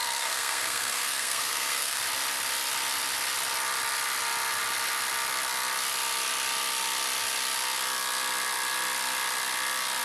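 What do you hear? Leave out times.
Ryobi HP brushless impact driver hammering steadily without a break as it drives a 6-inch lag screw into a log round.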